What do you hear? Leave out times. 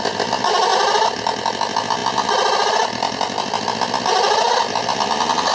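Olegtron 4060 CMOS noise box, a CD4060 oscillator-divider, putting out a harsh, rapidly pulsing buzz whose pitch and pattern jump and sweep as its knobs are turned, louder in stretches. The output's ring is patched back to the tip through a small capacitor, doubling the sound slightly differently.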